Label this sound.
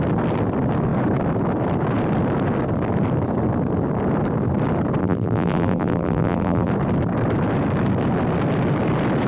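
motorcycle ride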